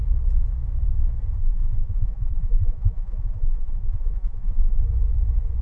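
Cabin noise of a Beechcraft G58 Baron rolling out on the runway after landing, its two Continental IO-550 engines and propellers at low power: a steady low drone with a faint steady hum above it.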